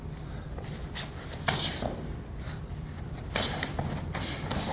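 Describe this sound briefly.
Bare feet shuffling on gym mats and karate gi fabric swishing during full-contact sparring, with a scattering of short slaps and thuds from punches and kicks landing.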